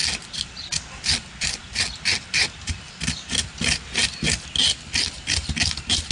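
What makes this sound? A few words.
fish scaler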